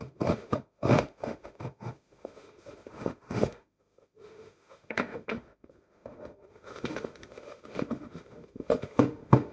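Hands handling and opening a cardboard shipping box: irregular scraping and tearing of cardboard and tape, with several sharp knocks and a couple of short pauses.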